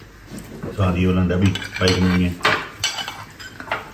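Metal spoons scraping and clinking against a ceramic serving plate as the last of the food is scooped off it, with a few sharp clinks in the second half.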